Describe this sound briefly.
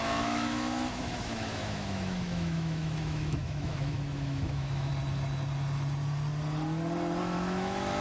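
Caterham Seven race car's four-cylinder engine heard from the open cockpit, with wind noise, under racing load.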